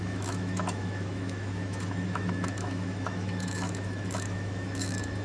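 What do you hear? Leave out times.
Hand tools clicking and ticking against metal in a scattered, irregular run as the clamp on the turbocharger is worked loose, over a steady low hum.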